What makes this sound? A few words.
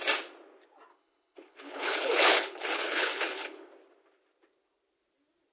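wrapping paper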